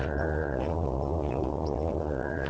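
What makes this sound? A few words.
owl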